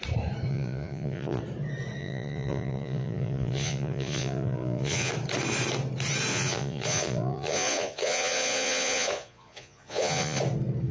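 Cordless drill motor test-run with the housing open, after a DC motor change. It turns slowly at first, then gives several short high-speed bursts on the trigger, then two longer runs of a second or two each with a steady high whine, and cuts off shortly before the end.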